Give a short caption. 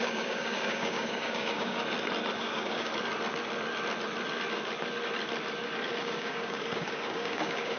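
The plastic gear train of a motor-driven K'NEX ball machine running steadily, a continuous mechanical whir of meshing plastic gears.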